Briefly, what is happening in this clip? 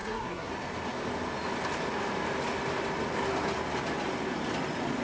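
A diesel-hauled passenger train approaching and passing.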